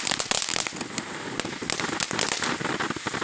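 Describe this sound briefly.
Pyro Planet Blueberry Moonshine firework fountain burning, giving off a dense, rapid crackle of many small pops.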